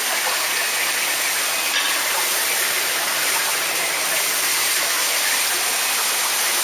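Steady rush of water circulating through live seafood tanks, with one short click a little under two seconds in.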